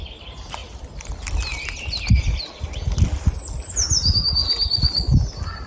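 Woodland birds singing and chirping, with one bird's fast trill a little after four seconds in. There are a few low thumps, the loudest about two seconds in.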